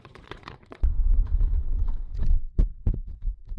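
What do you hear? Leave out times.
Handling noise from a camera being picked up and moved about: heavy low rumbling on its microphone, with many knocks and clicks.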